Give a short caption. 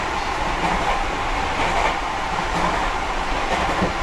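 Steady running noise of a Tobu 50050 series electric commuter train heard from inside motor car MoHa 52068: wheels rumbling along the rails at speed, even in level throughout.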